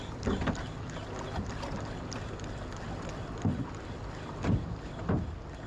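Water slapping against the hull of a small open boat on choppy sea: several sharp slaps, the loudest three in the second half, over a steady wash of water and wind.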